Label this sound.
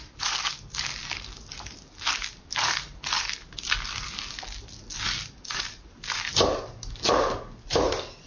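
spatula stirring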